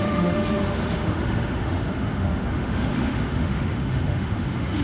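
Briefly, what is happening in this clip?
An intermodal freight train rolling past at speed: a steady rumble of steel wheels on the rails, with clicking over rail joints.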